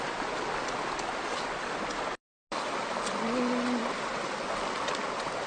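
Stream water rushing over rocks, a steady even wash. The sound cuts out briefly about two seconds in. A short low hum, like a closed-mouth voice, is heard twice.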